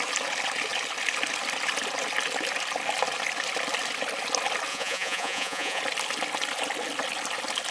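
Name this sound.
stream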